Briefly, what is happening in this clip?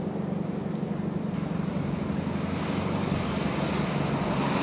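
Vehicle engine idling nearby, a steady low hum.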